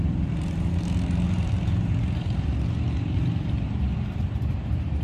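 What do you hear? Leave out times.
Motorcycle traffic rumbling past on the street.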